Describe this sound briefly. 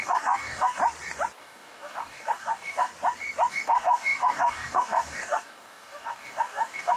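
Zebra calling.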